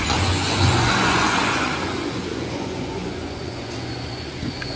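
City bus engine running close by as the bus drives past, over general street traffic. A thin, high, steady whine comes in about three and a half seconds in.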